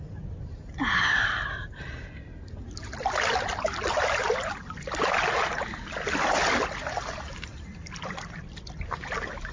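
Lake water sloshing and splashing around a person standing shoulder-deep as she moves, in a few noisy bursts, loudest between about three and a half and seven seconds in, with smaller ones near the end.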